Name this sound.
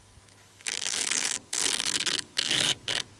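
scraping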